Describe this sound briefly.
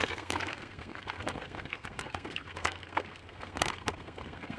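Bicycle rolling downhill on a gravel and dirt forest track, heard from a camera mounted on the bike: tyres crunching on gravel, the bike rattling over bumps, and wind buffeting the microphone in irregular swells.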